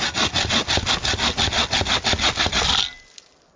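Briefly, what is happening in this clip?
Wooden-framed bucksaw with a 21-inch Bahco dry-wood blade cutting through small fallen branches in quick back-and-forth strokes.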